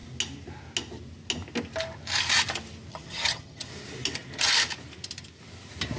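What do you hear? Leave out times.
Socket ratchet clicking as the bolts of a Toyota 2AR-FE engine's new balancer shaft assembly are run in. Scattered single metallic clicks alternate with short stretches of rapid ratcheting.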